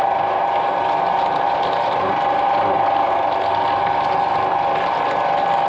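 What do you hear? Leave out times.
Shredder machine running steadily with a constant mechanical whine, as papayas sit in its hopper waiting to be drawn into the cutters.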